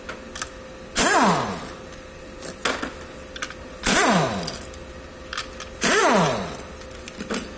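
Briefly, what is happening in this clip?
Metal hand tools and bolts clicking and clanking against a Kia Rio engine's cylinder head as its valve cover is unbolted and taken off.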